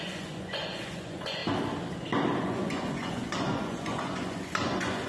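Steel ladle knocking and scraping in a wok during stir-frying, in rhythmic strokes about twice a second at first, then denser from about one and a half seconds in, over the food sizzling.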